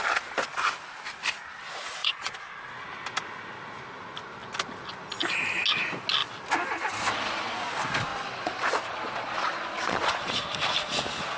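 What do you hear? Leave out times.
Handling noises around a Renault Logan sedan: scattered clicks and knocks of the driver's door being worked.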